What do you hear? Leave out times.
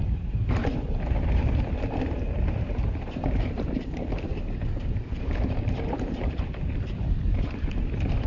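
Commencal Meta mountain bike ridden down a dry dirt trail: steady rolling tyre noise with chain and frame rattling over the rough ground, and wind on the camera microphone. Sharp knocks from bumps and landings come several times.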